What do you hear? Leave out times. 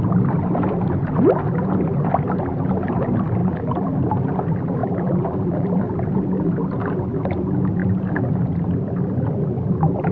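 Muffled underwater churning and bubbling of sea water, heard as if from below the surface, with a low rumble and faint crackle throughout.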